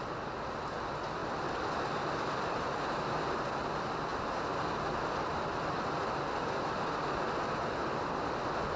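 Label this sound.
rain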